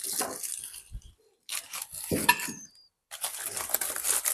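Cutlery and plates clinking and scraping at a meal table, irregular and clattery, with the sound cutting out briefly twice.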